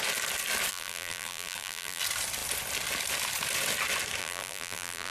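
Crinkling and scattered light clicks of dry potassium hydroxide being handled into a paper bowl.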